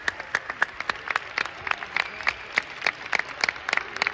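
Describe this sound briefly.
Theatre audience applauding.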